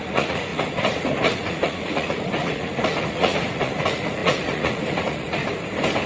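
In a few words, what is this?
train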